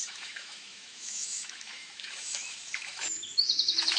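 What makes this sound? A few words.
fish splash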